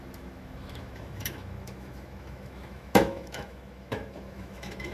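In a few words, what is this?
water heater parts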